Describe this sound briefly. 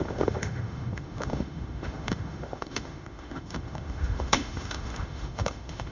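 Footsteps through a forest floor littered with dead twigs and dry grass, small twigs snapping underfoot now and then.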